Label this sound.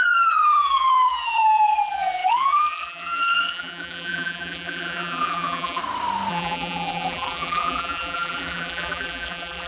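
siren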